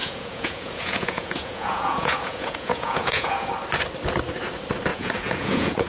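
Scattered light clicks, taps and soft rustles of handling noise from a handheld camera being moved, with two sharper clicks a little over one and a half and about three seconds in.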